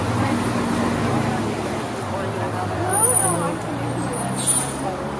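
Road traffic close by, with a heavy vehicle's engine running steadily under the murmur of people talking, and a brief hiss about four and a half seconds in.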